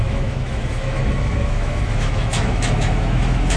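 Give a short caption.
Engine of a caged feeding truck running steadily, heard from inside its metal cage.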